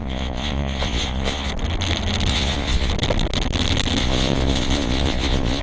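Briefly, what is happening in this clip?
Loud, steady wind rushing over the microphone of a camera mounted on a moving e-bike, with a faint hum underneath that drifts up and down in pitch.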